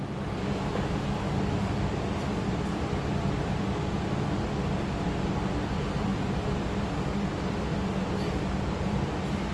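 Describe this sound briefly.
Steady whir of an electric fan running, with a low hum underneath.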